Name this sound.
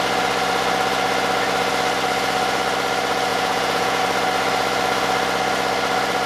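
engine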